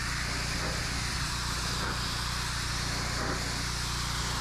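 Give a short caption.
Pressure washer running steadily as its lance blasts a jet of water onto a concrete kerb and wall base: an even motor hum under a loud hiss of spray.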